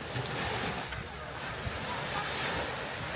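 Small sea waves washing onto a pebble beach, surging twice, with wind rumbling on the microphone.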